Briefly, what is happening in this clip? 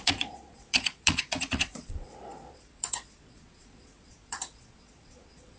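Typing on a computer keyboard: quick uneven runs of keystrokes separated by pauses.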